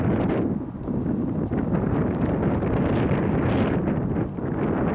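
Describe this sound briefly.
Wind buffeting the camera's microphone.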